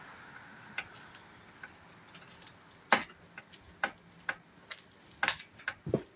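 Hand screwdriver working a screw into the metal mounting bracket of a light-fixture electrical box: a scattering of sharp, irregular clicks and taps.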